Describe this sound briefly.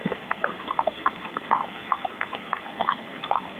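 Staffordshire bull terrier gnawing a chewy stick.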